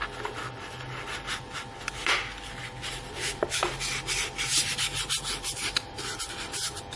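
Thick card paper being folded in half and its crease pressed down by hand: faint, scattered rubbing and rustling of the card, with one sharp click a little over two seconds in.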